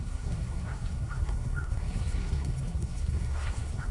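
A steady low rumble, with a few short, faint bird calls: one pair about a second in and another near the end.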